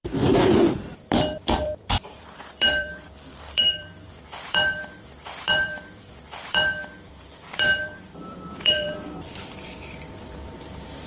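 A spoon tapping against the rim of a glass mixing bowl as spice powders are knocked off it onto raw chicken: a brief rustle, a few quick clicks, then about seven clear clinks, one a second, each ringing briefly.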